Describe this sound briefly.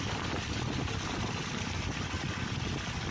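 Street traffic in slushy snow: car engines running over a steady wash of noise.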